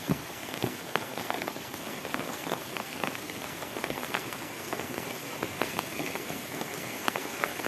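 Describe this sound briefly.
Steady rain falling on a paved village road and the plants beside it, a constant hiss broken by many sharp, close drop hits at irregular moments.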